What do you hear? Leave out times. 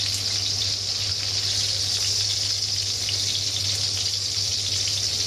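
Breaded pork chops deep-frying in hot oil in a pan: a steady, even sizzle.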